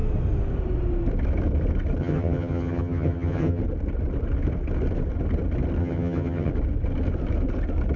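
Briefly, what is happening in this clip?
Onboard sound of a Traxxas Slash 2WD RC truck driving at speed: a loud, steady rumble with the electric motor's whine rising and falling as it speeds up and slows.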